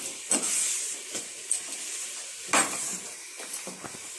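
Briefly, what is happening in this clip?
A cloth wiping a wet granite countertop, a steady scrubbing hiss broken by several sharp knocks and clinks.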